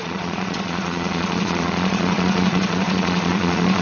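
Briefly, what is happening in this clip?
1976 Honda CB400F Super Sport's air-cooled inline-four engine idling steadily just after being started.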